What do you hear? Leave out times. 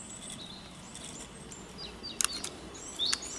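A wooden whirligig's propeller-driven linkage clicking and knocking as it is turned by hand.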